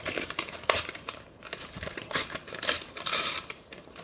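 Brown paper bag being torn into strips by hand: a run of short, sharp rips, about six or seven, with paper rustling and crinkling between them.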